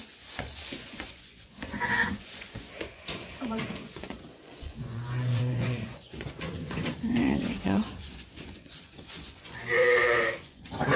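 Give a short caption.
Sheep bleating repeatedly, a ewe and her lamb calling to each other.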